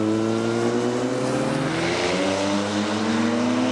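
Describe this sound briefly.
Sports cars, among them an Opel Speedster and a BMW 8 Series, accelerating hard one after another, each engine rising in pitch and dropping back at every upshift, over the hiss of tyres on a wet road.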